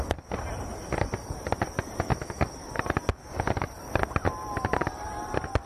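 A barrage of aerial firework shells bursting in quick succession: a dense, irregular run of bangs and crackles.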